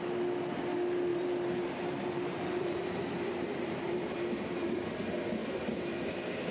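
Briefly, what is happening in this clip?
Yellow JR West electric multiple unit running past along the platform track: a steady mechanical hum with a held tone and running noise from the cars.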